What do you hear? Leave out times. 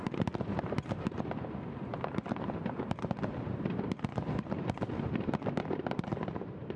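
Aerial fireworks display.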